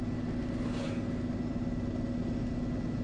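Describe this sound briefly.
Road vehicle driving at a steady cruising speed: an even engine hum with tyre and road noise and little change in pitch.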